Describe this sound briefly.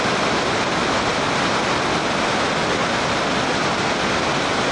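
Sogi Falls, a broad waterfall and rapids on a wide river, with white water pouring over rock ledges in a steady, unbroken rush.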